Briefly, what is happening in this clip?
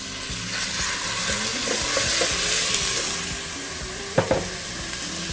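Chopped onion, carrot and celery dropped into hot olive oil in a stainless steel pot, sizzling at once as the soffritto starts to fry. A wooden spoon stirs it, knocking against the pot a few times.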